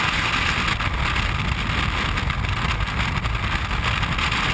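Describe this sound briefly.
Freefall wind rushing over the camera's microphone: a loud, steady rush of air with no let-up.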